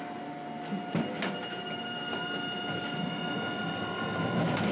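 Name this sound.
tram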